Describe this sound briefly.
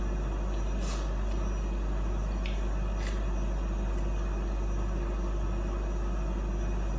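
Steady low hum filling a small room.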